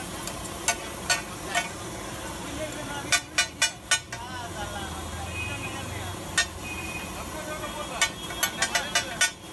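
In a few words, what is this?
spatula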